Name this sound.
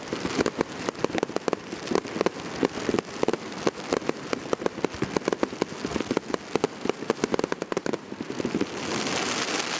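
fireworks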